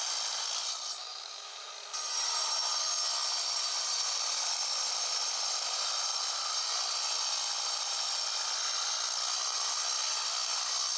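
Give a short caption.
Angle grinder cutting into a white stone block, a loud, high grinding noise.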